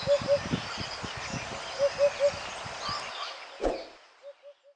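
Evening bush ambience with scattered high bird chirps over a steady hiss, and a bird repeating a short, low three-note call about every two seconds. A single thump comes near the end, then the ambience fades out.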